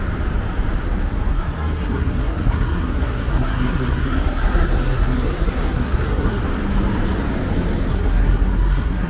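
Street traffic noise: cars running past on a busy city street, a steady low rumble with no single event standing out.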